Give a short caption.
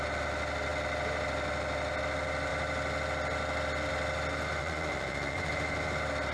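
Fiatagri 100-90 tractor's diesel engine running steadily, working the front loader as it lifts a round hay bale.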